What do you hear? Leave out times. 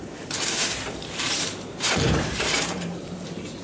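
Scattered knocks and scrapes of a heavy wooden floor joist being handled and set in place against a concrete-block wall.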